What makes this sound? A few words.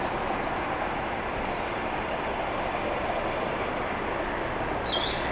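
birds, train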